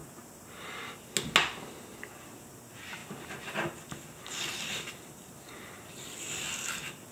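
Masking tape being peeled off paper in a few short tearing pulls, after a couple of sharp clicks about one and a half seconds in.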